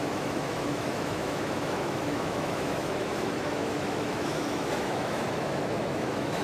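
Veneer splicing machine running, a steady, loud mechanical noise with a faint hum.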